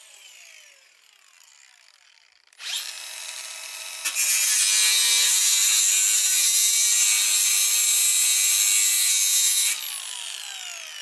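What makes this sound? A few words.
angle grinder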